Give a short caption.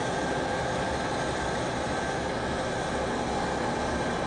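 Rhaetian Railway rotary snow blower 95403 at work on the track, its rotor running and throwing snow with a loud, steady rushing noise, heard close alongside from inside a car.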